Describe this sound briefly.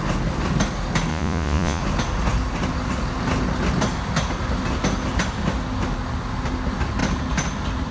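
ScotRail Class 170 Turbostar diesel multiple unit pulling out, its underfloor diesel engines running with a low drone and its wheels clicking irregularly over the points and rail joints.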